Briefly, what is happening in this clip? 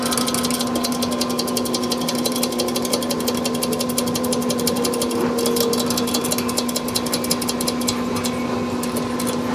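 A steady machine hum, constant in pitch, with a couple of sharp metal clicks early on and fine ticking later. Meanwhile a front wheel hub is being pressed out of its steering knuckle on a hand-pumped hydraulic shop press.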